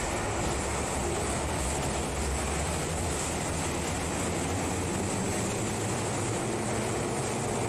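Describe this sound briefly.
Tokyu 3000 series electric train pulling out of an underground station, its cars rumbling steadily past the platform.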